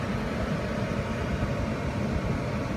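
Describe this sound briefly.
Steady rumble and cabin noise of a Chevrolet car, heard from inside.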